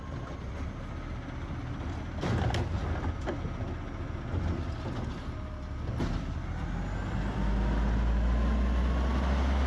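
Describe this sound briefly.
Natural-gas-powered automated side-loader garbage truck.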